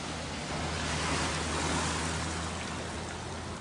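Floodwater rushing across a flooded street in a heavy rainstorm: a steady rushing noise that swells a little about a second in.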